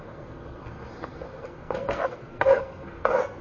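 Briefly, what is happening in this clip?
Metal utensil clinking and scraping against a stainless steel pot and cutting board as shredded chicken is pushed into the pot: a series of irregular clinks and knocks.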